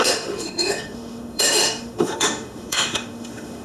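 Butter knife clinking and scraping against the inside wall of a ceramic ramekin, a string of sharp clinks and short scrapes. This is the knife being worked around the edges of a baked lava cake to loosen it from the dish.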